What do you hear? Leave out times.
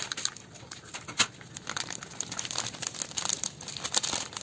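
Whipping cream powder packaging being opened.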